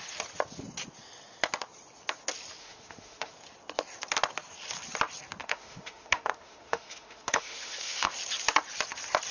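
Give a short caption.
Hockey stick blade and puck clacking and scraping on a homemade shooting pad: many irregular sharp clacks, with stretches of scraping as the puck and blade slide across the pad.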